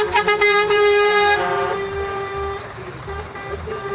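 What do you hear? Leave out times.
Truck air horns sounding in a rapid series of short toots.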